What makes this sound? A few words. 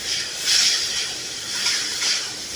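frying pan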